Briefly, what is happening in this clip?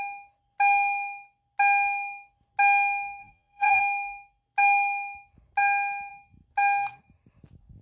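Fire alarm chimes sounding.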